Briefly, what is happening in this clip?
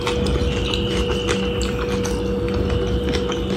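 A person chewing food with occasional short, sharp mouth clicks.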